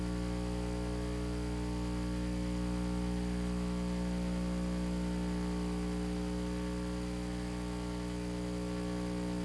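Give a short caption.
Steady electrical mains hum on the audio feed: a constant low buzz with a stack of overtones, unchanging throughout.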